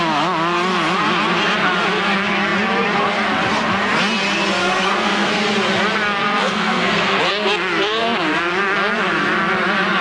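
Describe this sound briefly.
Several two-stroke motocross bikes racing together, their engines revving up and down over and across one another without a break.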